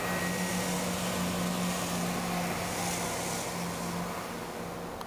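Class 170 Turbostar diesel multiple unit accelerating past, its diesel engines giving a steady drone over broad running noise, fading as the train draws away.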